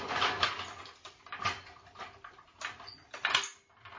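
Steel floor jack clanking and rolling on a concrete floor as it is worked by its long handle and pushed under the vehicle: a run of irregular metal knocks, busiest at first, with sharper clanks about one and a half seconds in and again near the end.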